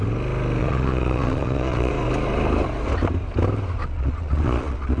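Yamaha Ténéré 700's parallel-twin engine running at low speed, its revs rising and falling unevenly, with a few sharp knocks about two and a half to three and a half seconds in.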